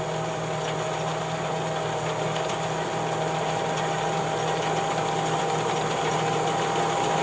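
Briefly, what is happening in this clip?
Tracked combine harvester running steadily as it cuts, a faint, even mechanical hum that grows slowly louder.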